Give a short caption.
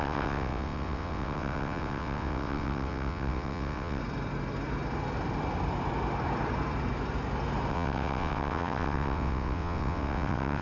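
London double-deck bus's diesel engine idling steadily while parked.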